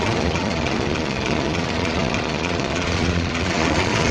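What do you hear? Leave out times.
Long-tail boat engine running steadily, a continuous dense mechanical din.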